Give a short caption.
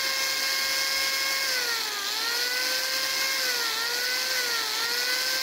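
Electric hand grinder running with a high whine that dips in pitch each time it bites into the wood, smoothing the sharp corners of the carving.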